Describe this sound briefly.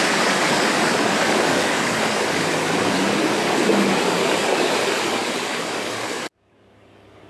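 Muddy water churning and splashing around a new Land Rover Defender's wheels as it wades through a flooded rut, with its engine running faintly underneath.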